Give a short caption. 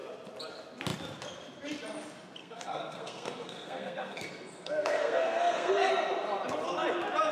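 Futsal ball being kicked and bouncing on the hard floor of a large sports hall, the sharp knocks ringing through the hall amid players' shouts and calls.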